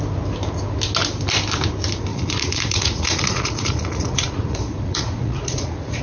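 Plastic seasoning container crinkling and clicking in the hand as powder is shaken out of it, a scattering of sharp crinkles over a few seconds, sharpest about a second in, over a low steady hum.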